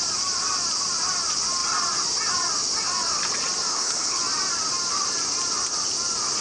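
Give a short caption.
Steady, high-pitched chorus of insects.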